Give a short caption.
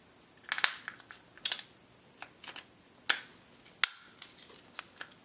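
Plastic housing parts of a 2009 Subaru Forester wiper switch being handled and fitted back together by hand.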